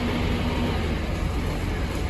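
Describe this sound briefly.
Scania K230UB bus's rear-mounted Scania DC9 diesel engine running under way, heard inside the rear of the cabin as a steady low drone with an engine note that rises and falls.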